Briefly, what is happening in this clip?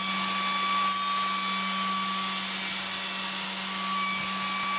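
Automatic wood copy shaper milling machine running, its cutter spindle giving a steady hum.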